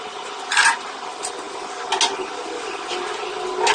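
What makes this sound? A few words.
objects handled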